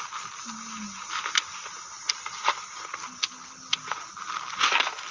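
Hand pruning shears working among a young apple tree's twigs: a handful of short, sharp clicks, with a brief rustle of branches about five seconds in. Faint voices murmur underneath.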